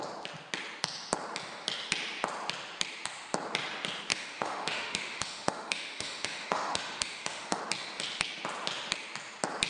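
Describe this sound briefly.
Cornish scoot (step) dancing: metal-tipped dance shoes strike a wooden floor in a fast, rhythmic run of steps.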